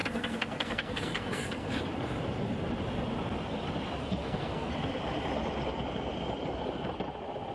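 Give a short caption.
Narrow-gauge steam train on the Ffestiniog Railway.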